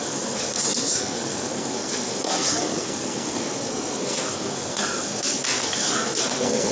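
Plastic toys being handled: irregular light clicks and clatters over a steady background hiss.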